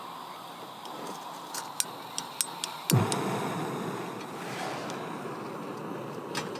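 Small gas canister camping stove being lit: gas hissing from the opened valve, a few sharp clicks, then the burner catches about three seconds in and burns with a steady rush. A single light knock comes near the end as a pot is set on the stove.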